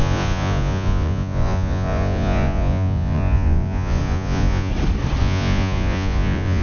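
Steady jet engine noise from a formation of four small jets flying past, mixed with heavy wind rumble on the microphone.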